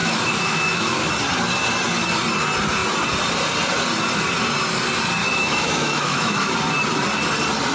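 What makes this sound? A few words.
vacuum cleaner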